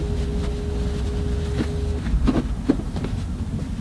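Soft rustling and handling of stretchy leggings fabric as it is folded, rolled and tucked into a wooden dresser drawer, with a few faint taps. A faint steady hum stops about two seconds in.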